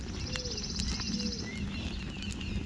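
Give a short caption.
Welcome mat burning on a charred stump, with scattered sharp crackles and pops from the fire.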